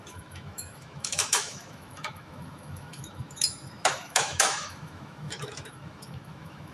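Metal clicks and clinks from an adjustable spanner working on a brass flare nut as it is tightened onto copper tubing. There is a couple of clinks about 1 seconds in and a quick run of three near the middle.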